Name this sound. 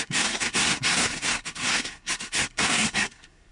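Lego bricks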